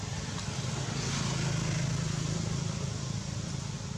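An engine running steadily, a low drone.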